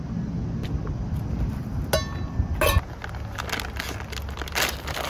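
A stainless steel pot clinks down onto a metal camping stove stand, a ringing clink about one and a half seconds in followed by a louder knock. Then a plastic noodle packet crinkles and rustles as it is opened.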